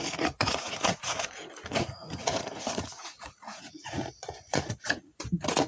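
Plastic packaging being handled: irregular crinkles and clicks, with a cluster of louder ones near the end.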